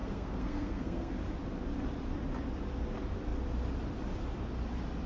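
A car driving, with steady road and engine noise.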